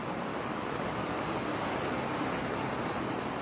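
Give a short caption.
Heavy rain falling on a wet road, a steady hiss.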